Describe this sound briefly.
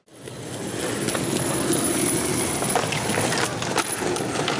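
Skateboard on concrete.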